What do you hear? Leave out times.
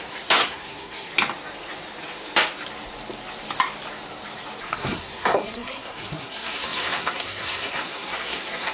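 A few sharp knocks and clinks of kitchen utensils and dishes.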